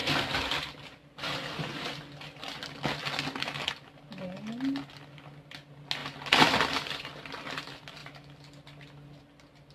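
Clear plastic bags crinkling and rustling as they are handled and pulled open, in a series of bursts, the loudest about six and a half seconds in. A steady low hum runs underneath.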